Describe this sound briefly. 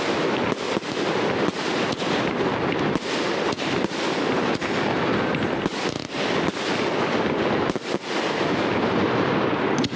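Fireworks display firing without a break.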